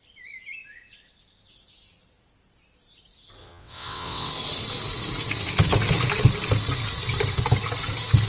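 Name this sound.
water tap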